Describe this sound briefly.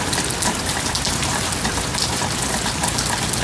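Light freezing rain falling: a steady patter of small drops ticking on ice-coated branches and ground.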